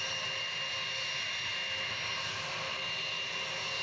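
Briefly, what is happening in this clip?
Twin turbofan engines of an Airbus A321 airliner running at taxi power.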